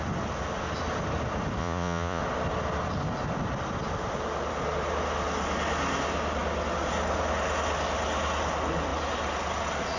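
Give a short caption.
Class 43 HST power car passing close by, its diesel engine running loud over the rumble of wheels on rail.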